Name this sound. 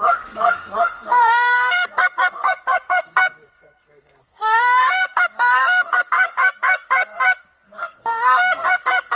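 goose call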